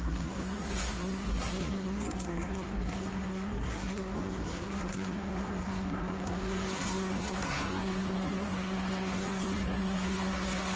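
A steady low motor hum at an even pitch, with low rumbling noise underneath and a few faint ticks.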